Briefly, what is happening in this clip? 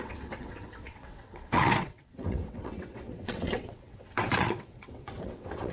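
Rose apples being washed and handled at a steel kitchen sink: water with irregular knocks and clatter, cut off abruptly several times.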